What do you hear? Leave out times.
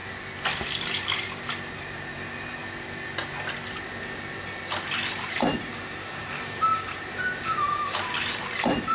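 Water heating in a kadai on a gas stove after being poured over fried onions and dal: faint watery sounds with a few small clicks and drips.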